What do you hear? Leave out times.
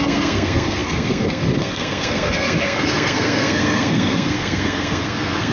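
Traffic noise heard from a moving vehicle on a road: a steady engine hum with road rumble and passing auto-rickshaws.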